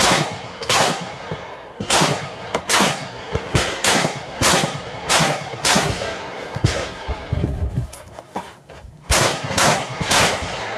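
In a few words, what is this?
rifle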